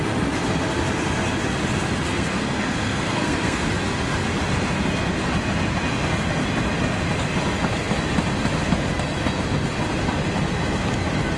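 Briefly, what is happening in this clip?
Freight train's boxcars rolling past at close range: a steady, loud noise of steel wheels running on the rails that keeps up without a break.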